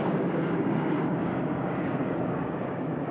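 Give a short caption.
Aermacchi MB-339 jets flying past overhead.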